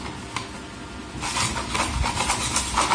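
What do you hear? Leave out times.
Manual wire whisk beating a liquid mix of instant coffee, sugar and cold water in a plastic tub, its wires clicking and scraping against the plastic in rapid, even strokes.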